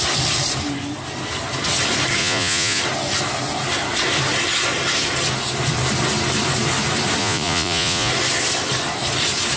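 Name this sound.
vacuum cleaner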